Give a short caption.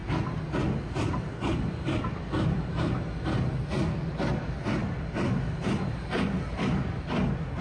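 Narrow-gauge K-36 class steam locomotive No. 480 working a train, its exhaust chuffing in a steady, even beat over a continuous steam hiss.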